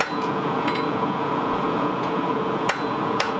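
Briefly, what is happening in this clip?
Hand hammer striking red-hot 52100 steel held in tongs on an anvil, forging a knife blade. The blows come in irregular runs with short pauses, over a steady hum.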